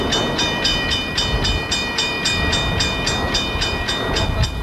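Chesapeake and Ohio 2765, a 2-8-4 Berkshire steam locomotive, approaching at speed: its exhaust beats about four times a second over a low rumble, with a steady high-pitched tone running through the beats.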